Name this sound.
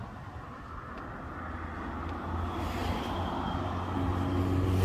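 car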